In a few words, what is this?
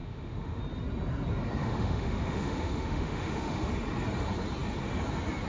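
train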